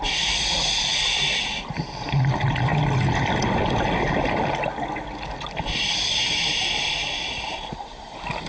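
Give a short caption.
Scuba diver breathing through a regulator underwater: a hissing inhale through the demand valve.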